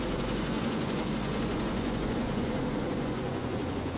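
Steady low mechanical drone with an even hiss over it, unchanging throughout.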